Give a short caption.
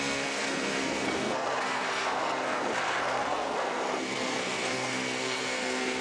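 Quicksilver MX ultralight's two-stroke engine and pusher propeller running steadily in flight, heard from the open seat, with rushes of wind on the microphone now and then.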